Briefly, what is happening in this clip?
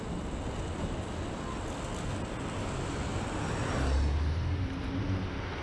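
Steady city traffic and wind noise heard from a moving bicycle, a low rumbling haze.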